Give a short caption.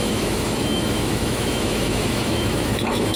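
Glass bottles being handled and set down, clinking sharply several times.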